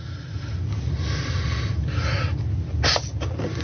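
A man's breathing and the rubbing of a latex balloon being handled, over a steady low rumble, with one short sharp snap about three seconds in.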